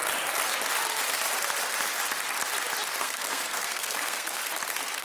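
Studio audience applauding, many hands clapping together, the clapping slowly thinning out.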